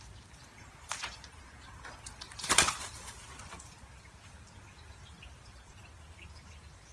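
Spotted doves' wings clattering as they take off: a short, loud flurry about two and a half seconds in, with a fainter flutter about a second in.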